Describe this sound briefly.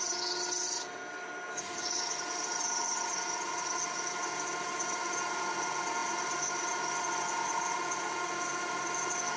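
Vertical milling machine running.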